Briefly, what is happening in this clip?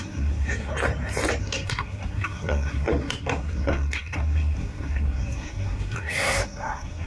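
Close-up mouth sounds of eating rice and chicken curry by hand: chewing with many short wet clicks and lip smacks, with a few longer squishy bursts, over a steady low hum.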